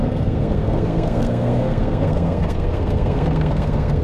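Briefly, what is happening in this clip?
Fiat 131 rally car's engine running hard, heard from inside the cabin, with road noise.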